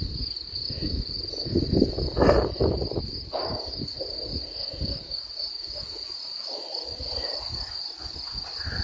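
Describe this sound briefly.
Crickets singing in a steady, high, pulsing trill.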